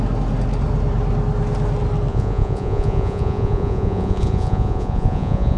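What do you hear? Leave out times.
MAZ-103 city bus heard from on board.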